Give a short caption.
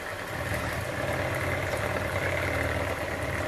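Bosch electric hand mixer running on a low setting, its motor humming steadily while the two whisk beaters churn through a runny batter of eggs, milk, sugar and softened butter.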